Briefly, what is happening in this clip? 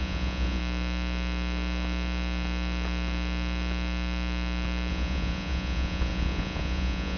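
Steady electrical mains hum, a low drone with a stack of higher overtones, unchanging throughout.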